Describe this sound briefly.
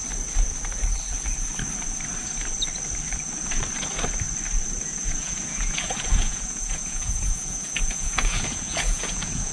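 Streamside forest ambience: a steady high-pitched insect drone throughout, with scattered bird calls and a few sharp clicks over a low rumble.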